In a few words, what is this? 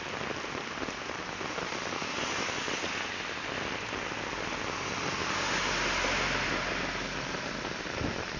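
rain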